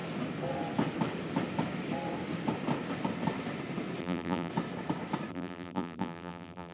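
Wheels of heritage passenger coaches clicking and clattering over the rail joints as the rear of the train passes and runs away. The clatter fades out near the end.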